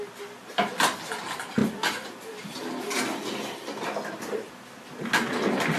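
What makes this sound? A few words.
humming, toys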